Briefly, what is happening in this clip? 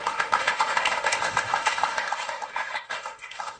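Applause from a small audience and panel.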